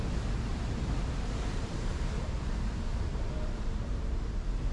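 Wind buffeting the microphone over a steady rush of sea and a low rumble from the ferry.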